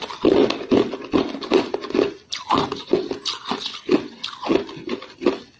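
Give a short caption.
Hard ice being bitten and chewed: a corn-shaped ice block crunching and cracking between the teeth in many quick, irregular crunches, with short pauses.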